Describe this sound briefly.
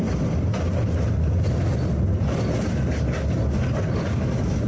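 Steady running noise of a UKVZ KTM-28 (71-628-01) tram, heard from inside the passenger saloon as it travels along the street: an even rumble of wheels on rails.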